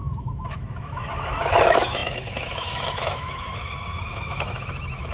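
Toy radio-controlled Lamborghini car driving on rough concrete: its small electric motor whines and its wheels scrape over the grit. The sound swells to its loudest about one and a half seconds in, then settles into a steadier whine.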